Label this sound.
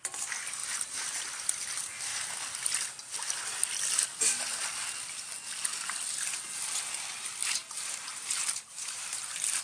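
water splashing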